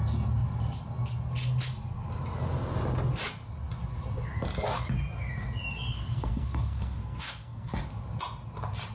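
Handling noises from a metal spray can and a plastic bucket: a series of short, sharp knocks and scrapes at uneven intervals, over a steady low hum.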